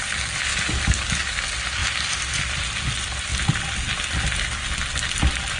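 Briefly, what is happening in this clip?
Batter-coated perilla leaves sizzling as they fry in oil in a frying pan.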